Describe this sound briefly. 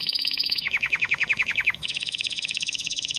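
Canary singing.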